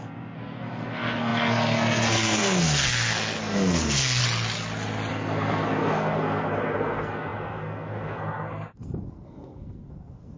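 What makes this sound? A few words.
airplane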